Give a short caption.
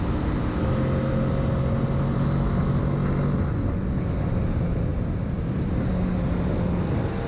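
Kawasaki Z650's parallel-twin engine running at road speed under a steady rush of wind.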